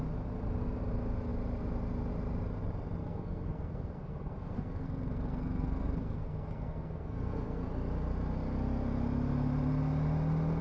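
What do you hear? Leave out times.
BMW G310GS single-cylinder motorcycle engine running at low speed.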